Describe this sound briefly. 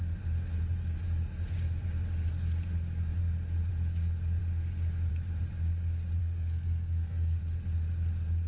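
Airboat engine and propeller running steadily under way, a loud, even drone with a deep low hum.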